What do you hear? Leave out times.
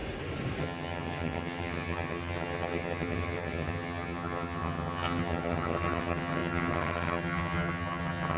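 Heavy earthmoving machinery running.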